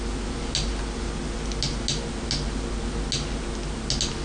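Computer mouse clicking: about ten short, sharp clicks at irregular intervals, over a steady low hum.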